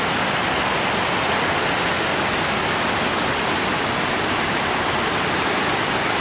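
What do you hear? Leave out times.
River water pouring over a low concrete dam, a steady rush of falling water.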